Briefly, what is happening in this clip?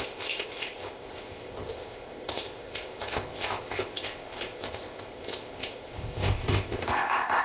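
Wire whisk scraping and clinking against a stainless steel mixing bowl as it stirs dry flour, sugar and salt.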